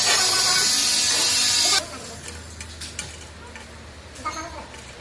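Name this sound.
tile cutter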